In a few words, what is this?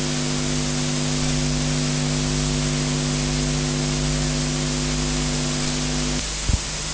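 mains hum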